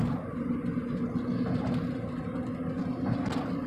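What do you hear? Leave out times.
Steady road and engine noise heard inside a moving car's cabin.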